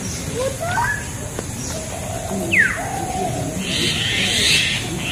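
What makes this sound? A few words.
bird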